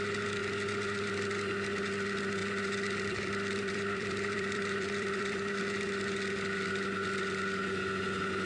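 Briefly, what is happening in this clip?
Simson Schwalbe KR51/2 scooter's 50 cc single-cylinder two-stroke engine running at a steady cruise under a rider, its pitch holding nearly constant.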